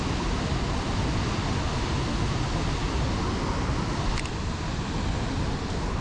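Water rushing through the open gates of a dam spillway, a steady, loud noise of churning current, with one short click a little under four and a half seconds in.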